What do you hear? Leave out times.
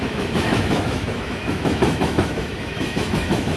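Freight train's covered hopper wagons rolling past at speed.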